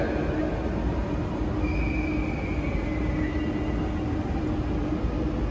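Deutsche Bahn ICE electric train at a station platform, giving a steady low hum. A thin, high squeal comes in about one and a half seconds in, sinks a little in pitch and fades out a couple of seconds later.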